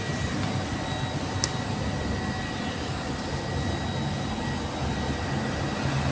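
Steady rushing background noise, with one sharp click about one and a half seconds in.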